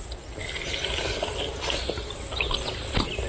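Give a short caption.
Handling noises: scattered short, sharp clicks and taps.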